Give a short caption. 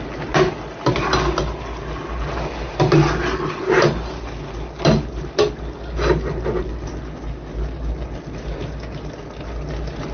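Metal ladle stirring sliced mushrooms in a stainless-steel pot, with irregular clinks and scrapes of the ladle against the pot.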